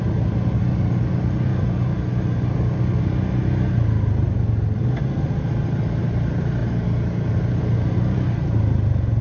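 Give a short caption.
ATV engine running steadily while under way, its note rising and falling a little as the throttle changes.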